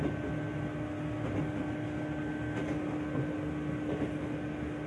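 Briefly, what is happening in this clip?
Izukyu 2100 series electric train, a rare low-tone car whose TDK806-series traction motors sound like the JNR MT54, running at a steady speed and heard from inside the car. A steady low motor and gear whine sits over rumbling wheel and track noise, with occasional irregular clicks from the rails.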